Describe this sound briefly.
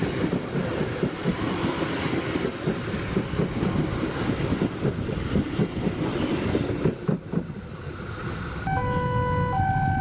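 Passenger train coaches passing close at speed, with wheels rumbling and clattering over the rail joints.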